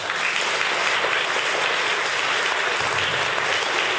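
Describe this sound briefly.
Congregation applauding.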